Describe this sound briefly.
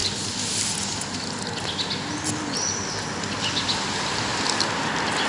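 Urban street ambience.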